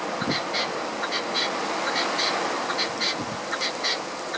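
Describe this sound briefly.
Red-legged partridge calling.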